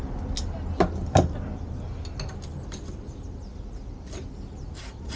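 Hand work on a bicycle frame: two sharp knocks about a second in, then scattered light ticks and clicks of small parts and tools. A low background rumble fades away underneath.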